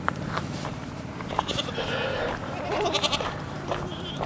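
Goats bleating faintly, a few calls about one and a half and three seconds in.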